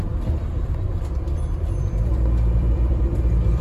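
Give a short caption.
Alexander Dennis Enviro400 MMC bus under way, heard from inside the passenger saloon: a steady low rumble of drivetrain and road.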